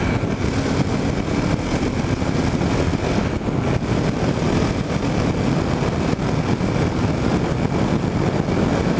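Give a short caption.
KTM Duke motorcycle engine running as the bike rides along, heard on board with steady wind and road noise.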